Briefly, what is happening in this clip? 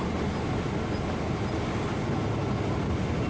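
Cummins ISL9 inline-six diesel engine of a NABI 40-foot transit bus idling, heard from inside the cabin as a steady low rumble.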